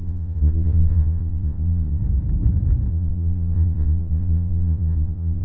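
Car road noise heard from inside the cabin while driving: a steady low rumble of tyres and engine, with a few light bumps near the start as the car rolls over railroad tracks.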